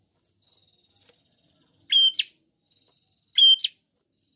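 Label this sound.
songbird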